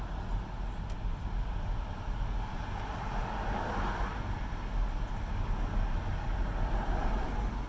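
City road traffic: cars driving past close by with a steady low rumble, and two passing cars swelling louder about three and a half and seven seconds in.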